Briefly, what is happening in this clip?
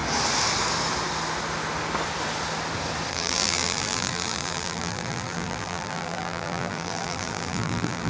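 Wind buffeting the microphone in gusts.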